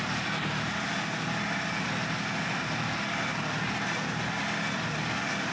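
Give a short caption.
Sonalika DI-50 RX tractor's diesel engine running at a steady speed, heard from the driver's seat as the tractor works through wet paddy mud.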